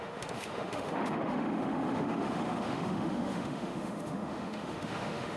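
A wounded bull moose thrashing in river water: a steady rush of splashing and churning water, with a brief louder burst near the end.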